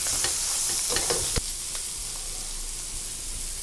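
Canned corned beef sizzling as it fries in oil in a stainless steel pan, with a spatula scraping and stirring it. The scrapes stop with a sharp knock about one and a half seconds in, and the sizzling goes on.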